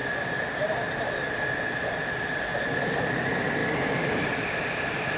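Mitsubishi F-2 fighters' F110 turbofan engines idling together: a steady rushing noise with a high, even whine.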